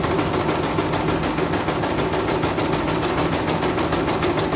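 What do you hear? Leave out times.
Portable computerized embroidery machine stitching a design: a rapid, even chatter of needle strokes.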